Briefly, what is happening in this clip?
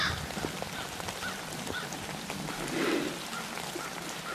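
A bird calling.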